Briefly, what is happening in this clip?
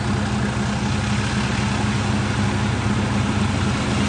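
A four-wheel drive's engine running steadily at low revs as the vehicle crawls down a bank and into a shallow river crossing.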